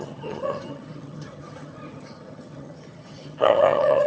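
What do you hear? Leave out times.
High, wavering whimpering calls.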